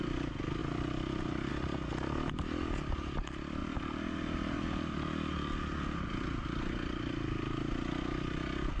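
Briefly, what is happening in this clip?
KTM 250 XC-F dirt bike's single-cylinder four-stroke engine running under load on trail, revs rising and falling with throttle and gear changes.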